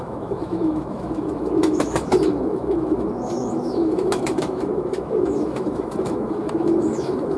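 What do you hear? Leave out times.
Pigeons cooing continuously in a low, overlapping chorus, with a common starling's short gliding whistles and bursts of clicking over the top.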